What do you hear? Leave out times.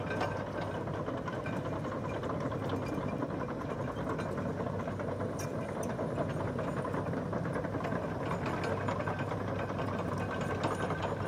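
Hydraulic excavator's diesel engine running steadily under load as it works, with scattered sharp clanks.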